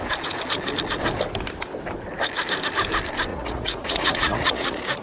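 Fishing reel clicking rapidly while the angler fights a hooked fish on a bent rod, in two runs with a short break about one and a half seconds in. Wind and water hiss underneath.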